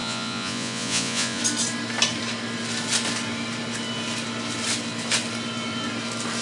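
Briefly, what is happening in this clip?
A steady electric machine hum with scattered light clicks and knocks.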